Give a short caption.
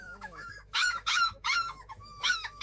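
Young puppies, about three to four weeks old, giving a string of about eight short, high-pitched yips and squeals, several in quick pairs.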